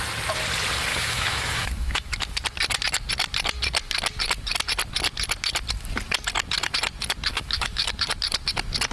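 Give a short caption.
Oil sizzling steadily as potato fries deep-fry in a black iron skillet.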